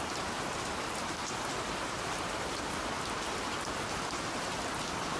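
Steady rain falling, an even hiss of rain with a few sharper drops ticking now and then.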